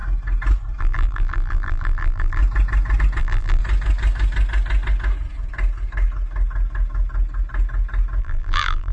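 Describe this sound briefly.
Tractor engine idling with a steady, fast chugging pulse that swells and eases a little over time.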